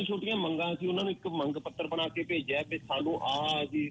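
Speech only: a man talking in Punjabi, his voice thin and cut off at the top as over a telephone line.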